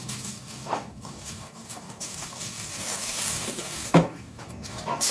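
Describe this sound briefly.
Cattle moving about in a stall.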